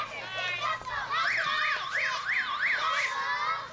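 Spectators shouting and cheering at a football kickoff, with a siren-like wail rising and falling about five times through the middle.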